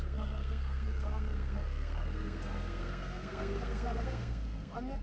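Low rumble of a motor vehicle engine close by, starting suddenly and loudest for about five seconds, with the engine note rising in the middle, heard under a man's speech.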